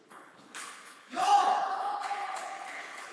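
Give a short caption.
Table tennis ball clicking sharply off paddles and table in a rally.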